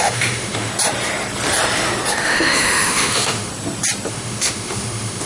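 Black felt-tip marker drawing on paper: a run of short scratchy strokes and tip taps, with a longer stroke about one and a half to two and a half seconds in and another near the end.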